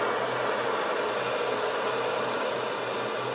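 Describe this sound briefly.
Gas blowtorch being lit: a few clicks and a soft hiss of gas.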